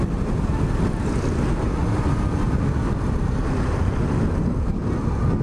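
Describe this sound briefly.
Suzuki Burgman Street 125 scooter's single-cylinder engine running flat out at its top speed of about 95 km/h, heavy wind rush on the microphone covering it, with a faint whine above. Steady throughout.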